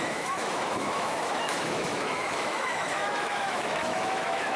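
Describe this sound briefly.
Dense, steady hiss and whoosh of many cordà firework rockets fizzing through a street.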